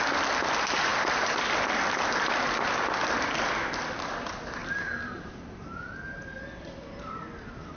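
Audience applauding, the clapping dying away about halfway through.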